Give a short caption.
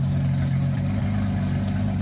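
Tuned Nissan GT-R's twin-turbo V6 held at steady revs on the drag-strip starting line.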